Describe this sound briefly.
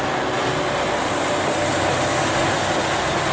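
JR Shikoku 2000 series diesel railcars idling at the platform.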